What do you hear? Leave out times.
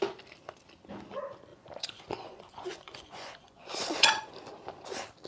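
Close-miked eating: a person biting and chewing braised chicken, with irregular crunches and wet mouth clicks.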